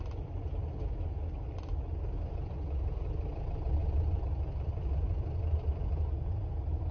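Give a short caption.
Town community bus engine running with road rumble, heard from inside the cabin.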